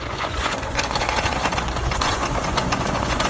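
Bicycle coasting downhill, its freewheel hub ticking rapidly, over wind and road rumble that slowly grow louder.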